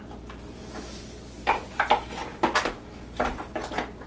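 Baby toys knocking against plastic high-chair trays: after a quiet second and a half, a handful of short, sharp clacks of plastic and wooden pieces hitting the trays.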